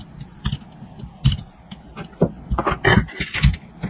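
Irregular light clicks and taps of hand-work at a soldering bench: a soldering iron and drone frame parts being handled and set down on a desk mat, with the sharpest knock about one and a half seconds in and a quick run of taps around three seconds in.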